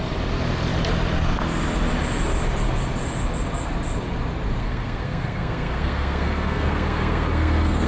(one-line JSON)
{"title": "Sec., Jiaoxi Rd., Jiaoxi Township - walking on the Road", "date": "2014-07-07 09:37:00", "description": "Traditional Market, Very hot weather, Traffic Sound", "latitude": "24.82", "longitude": "121.77", "altitude": "13", "timezone": "Asia/Taipei"}